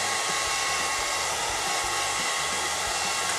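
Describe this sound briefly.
Handheld hair dryer blowing steadily, with a constant motor whine, drying wet fabric paint.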